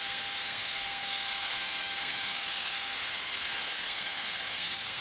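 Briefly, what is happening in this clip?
Bosch angle grinder running free with no load on a test run after its carbon brushes were replaced, its rear cover off.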